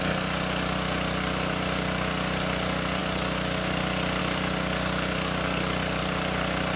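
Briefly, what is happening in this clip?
Engine-driven water pump running steadily, draining the lake.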